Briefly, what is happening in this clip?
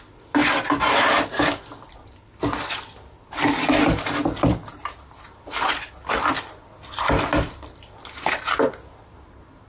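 Wooden spatula mixing raw beef chunks and sliced onions in a non-stick frying pan.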